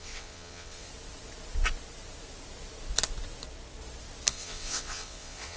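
Scattered light clicks and taps of trading cards being handled and set down on a table, with a duller knock about one and a half seconds in.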